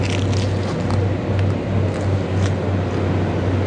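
An engine running steadily with a low hum, under an even hiss, with a few faint ticks in the first second.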